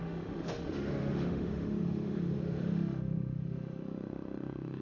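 A motor vehicle engine running steadily, its pitch lifting a little over the first few seconds and then settling. There is one light click about a second in.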